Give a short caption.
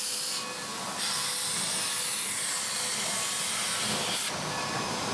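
1909 steam locomotive at work: a steam whistle sounding over hissing steam.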